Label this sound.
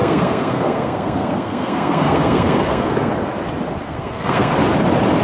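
ocean waves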